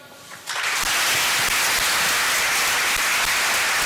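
Audience clapping, breaking out suddenly under a second in and going on steadily and loud, as a recited poem ends.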